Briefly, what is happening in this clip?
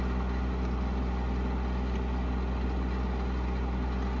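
Tractor engine running steadily, heard up close from the driver's seat: a loud, even drone with a strong low hum that holds the same pitch throughout.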